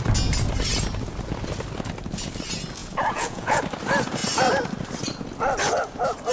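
Footsteps scuffing down a steep dirt trail, with wind rumbling on the microphone. From about three seconds in, a run of short, wavering high-pitched calls joins in, several a second.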